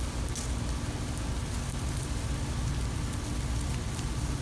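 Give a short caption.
A flock of American white ibises foraging on a lawn, giving short faint calls.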